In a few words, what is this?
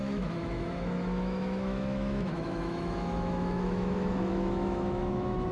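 race car engine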